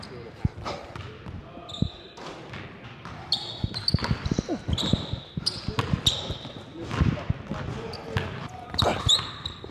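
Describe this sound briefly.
A basketball being dribbled and bouncing on a hardwood gym floor, repeated sharp thuds, with short high squeaks of sneakers on the court.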